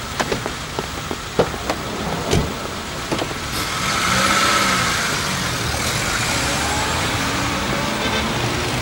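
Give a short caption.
Street traffic.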